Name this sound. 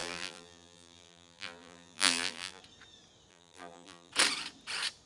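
power drill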